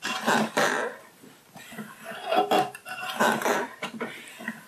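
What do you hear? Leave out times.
Hands fitting small plastic and metal parts to a miter saw: an irregular run of clicks, taps and scrapes.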